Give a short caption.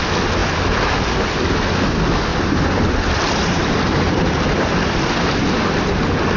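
Wind buffeting the microphone over the steady wash of sea and surf, an even rushing noise with no distinct events.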